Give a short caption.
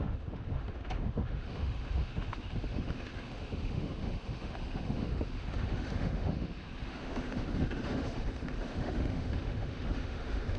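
Mountain bike riding over a dirt and gravel trail: steady rumble of tyres and rattling bike.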